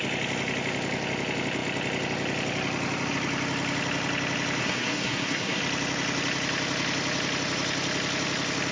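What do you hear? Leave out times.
VST mini tractor's diesel engine idling steadily.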